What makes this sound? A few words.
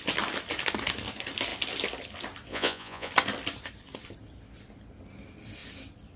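plastic wrap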